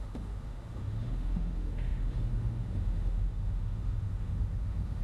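A car's engine and road noise heard from inside the cabin: a steady low rumble that grows louder about a second in.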